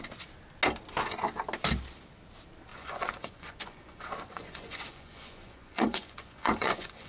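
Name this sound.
knocks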